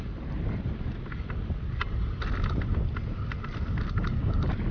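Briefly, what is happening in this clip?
Bicycle ride heard from the bike: a steady low rumble of wind buffeting the microphone and the rolling bike, with scattered light clicks and rattles.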